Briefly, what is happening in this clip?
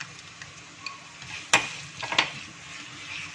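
Hot oil with annatto seeds sizzling faintly in a small pan as crushed garlic goes in and is stirred with chopsticks.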